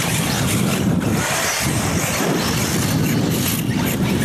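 Radio-controlled off-road cars running around the track, a steady mix of motor and tyre noise with wind buffeting the microphone.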